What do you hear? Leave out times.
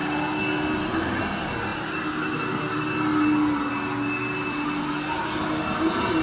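Upright vacuum cleaner running steadily as it is pushed over carpet to pick up dry soil, a constant motor hum and a higher whine over the rush of air.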